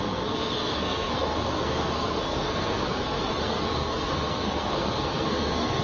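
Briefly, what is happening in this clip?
WAP-4 electric locomotive accelerating a train up the adjacent track.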